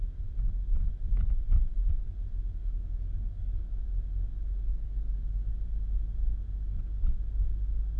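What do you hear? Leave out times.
Steady low rumble of a car on the move.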